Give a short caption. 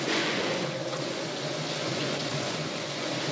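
Pisces FR 75 trout filleting machine running: a steady wash of running water with a machine hum underneath.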